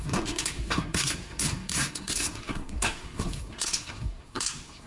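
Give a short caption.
Socket ratchet clicking in short, irregular runs as it loosens an engine oil drain plug.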